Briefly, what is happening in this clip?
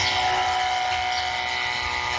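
Small 12-volt DC high-pressure water pump running steadily, a hum and whine made of several steady tones, with a hose nozzle spraying a jet of water.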